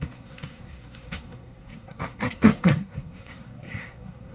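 Cat pawing and biting at a tampon and its plastic wrapper on carpet: faint scratchy rustles and clicks, with a few louder soft knocks about halfway through.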